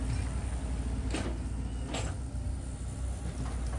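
A heavy engine running steadily with a low rumble and a thin high whine, and two sharp clicks near the middle.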